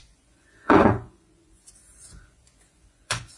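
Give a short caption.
Hard plastic knocks of a clear acrylic stamp block on paper on a desk: a small click.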